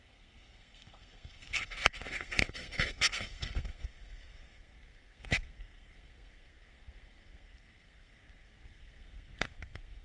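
Rubber waders splashing and sloshing in shallow stream water: a quick run of splashes in the first few seconds, then single splashes about halfway and near the end.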